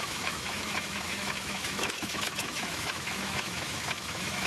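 1927 Maytag washing-machine engine, a small two-stroke gasoline motor, running steadily with fast, even firing while belted to a corn grinder.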